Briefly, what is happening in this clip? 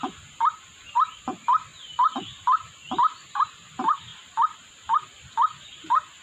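White-breasted waterhen calling.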